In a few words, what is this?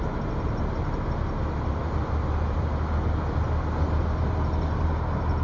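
car horn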